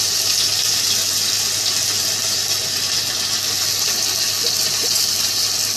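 Raw white rice sizzling in a hot pot as it is stirred and toasted with a plastic spoon: a steady hiss, with faint scrapes of the spoon.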